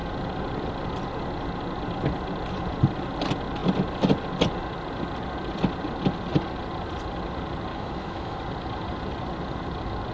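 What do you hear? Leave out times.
BNSF manifest freight train's cars rolling past a grade crossing, a steady rolling noise heard from inside a waiting car.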